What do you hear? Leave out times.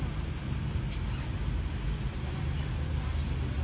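Steady low rumble of a passenger train heard from inside the carriage, with indistinct voices in the background.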